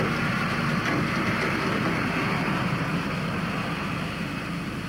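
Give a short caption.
A motor vehicle engine idling in the background, a steady low hum.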